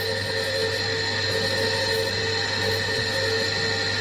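Surface grinder running, its abrasive wheel taking a light finishing pass over small steel washers held on the magnetic chuck: a steady machine whine over a low hum, with a faint hiss that comes and goes.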